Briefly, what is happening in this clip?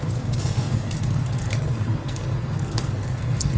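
Whole fish sizzling and crackling on a wire grill rack over a gas stove burner, with scattered small pops over a steady low hum.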